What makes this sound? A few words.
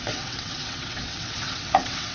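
stir-frying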